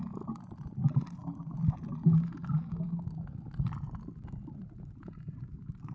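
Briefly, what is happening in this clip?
Muffled underwater sound of the sea heard through a submerged camera: a steady low rumble with scattered clicks and knocks.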